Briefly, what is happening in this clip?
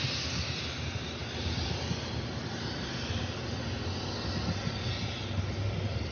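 Metra commuter train passing close by.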